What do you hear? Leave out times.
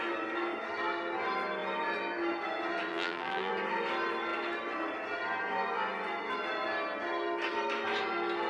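Church tower bells being change rung: a continuous, even run of bell strikes.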